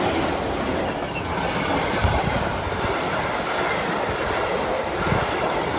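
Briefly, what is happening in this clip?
Long freight train of car-carrier and empty flat wagons rolling past close by, the wheels clattering over rail joints in a continuous clickety-clack.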